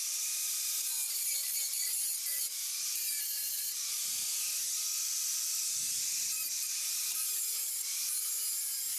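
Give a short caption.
Handheld electric angle grinder grinding the steel front edge of a finish-mower deck, its motor whine wavering as the disc bears on the metal. There are a few brief dips where it eases off.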